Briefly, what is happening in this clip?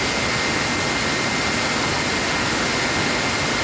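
Rolls-Royce/Snecma Olympus 593 turbojet running.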